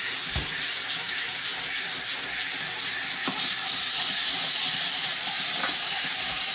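Small plastic wind-up walking toys running, their clockwork gears giving a steady whir with quick high ticks as their feet step on the tabletop. The whir fills out about three and a half seconds in as a third toy is set down running.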